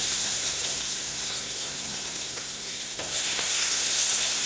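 Sliced onions sizzling in hot oil in a nonstick frying pan as they are stirred with a wooden spatula; the sizzle grows louder about three seconds in.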